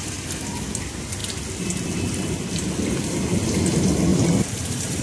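Heavy rain falling steadily on potted plants and a concrete terrace, with the pattering of drops. A louder low noise swells in the middle and cuts off suddenly about four and a half seconds in.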